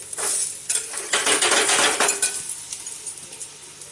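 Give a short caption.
Potato tikkis shallow-frying in oil in an enamel pan, sizzling, while a spatula scrapes and clicks against the pan as the patties are turned over.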